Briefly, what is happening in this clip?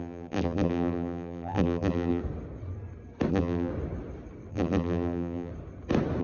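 Fireworks display, aerial shells launching and bursting overhead.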